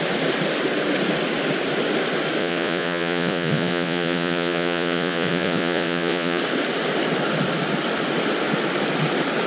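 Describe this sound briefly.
Mountain stream rushing over rocks, a steady, even rush of water.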